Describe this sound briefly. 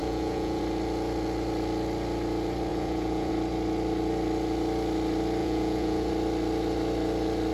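GasGas MotoGP bike's KTM RC16 1000 cc V4 engine running at a steady warm-up idle, holding an even pitch without revving.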